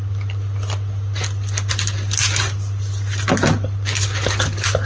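Plastic packets of craft supplies being handled: rustling and crinkling with scattered light clicks and taps, starting about one and a half seconds in, over a steady low electrical hum.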